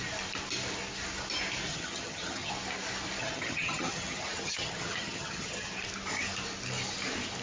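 Metal spoon stirring a runny flour batter in a ceramic bowl, with irregular clinks and scrapes of the spoon against the bowl.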